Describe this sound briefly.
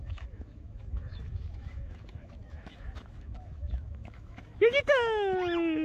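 A toddler's voice.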